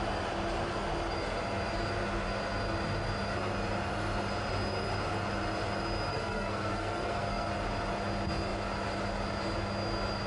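Vacuum cleaner running steadily with a constant hum and a thin high whine. One short knock comes about eight and a half seconds in.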